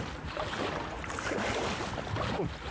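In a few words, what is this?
kayak paddle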